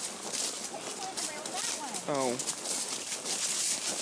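Horses walking on a leaf-covered dirt trail: hoof steps through dry leaf litter, heard as a scatter of irregular short clicks and rustles.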